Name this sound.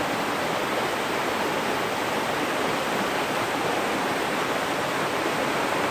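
stream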